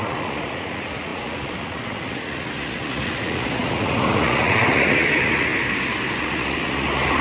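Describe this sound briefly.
Wind rush and road noise of a moving car, with a low engine hum underneath.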